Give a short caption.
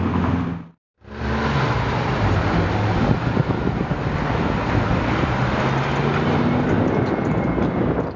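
Supercar engines running as the cars move slowly along a city street, in separate clips that each stop suddenly with a brief silence before the next.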